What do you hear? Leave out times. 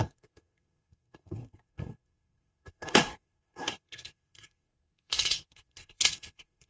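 A shrink-wrapped cardboard box being handled.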